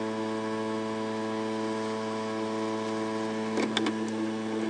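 Handheld hot air gun's blower running with a steady, even hum. A brief clatter of handling about four seconds in.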